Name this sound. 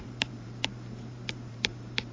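stylus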